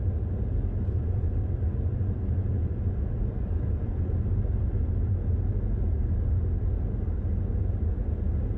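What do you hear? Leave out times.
Car on the move.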